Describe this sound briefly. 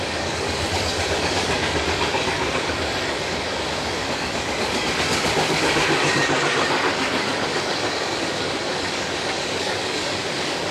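Freight train cars rolling past close by: a steady loud rumble and rattle of steel wheels on the rails, with clickety-clack from the wheels.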